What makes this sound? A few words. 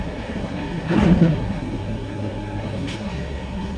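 engine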